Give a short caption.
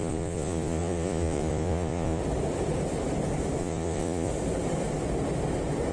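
Subway train pulling out of an underground station and passing close by, with a steady rumble and wheel noise.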